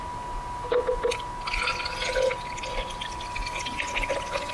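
Carbonated cola poured from a plastic bottle into a glass jar: a faint trickle and fizz of the soda filling the jar, with a few small clicks of bottle against glass.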